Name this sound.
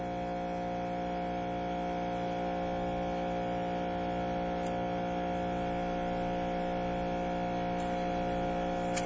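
machine hum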